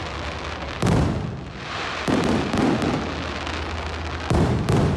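Aerial fireworks shells bursting overhead: five sharp booms that fade out, one about half a second in and then two close pairs.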